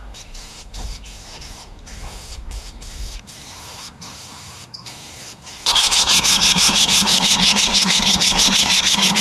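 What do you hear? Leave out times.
Sandpaper rubbed by hand in rapid back-and-forth strokes on the metal tubes of a BMX frame, wearing off old paint.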